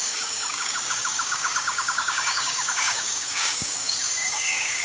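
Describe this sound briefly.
Outdoor insect and bird ambience: a steady high-pitched insect drone.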